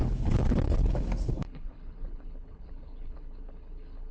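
Loud, rough vehicle noise with a few knocks cuts off abruptly about one and a half seconds in, giving way to the steady low hum of a car driving.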